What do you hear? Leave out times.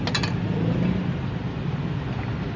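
Steady low rumble of street traffic.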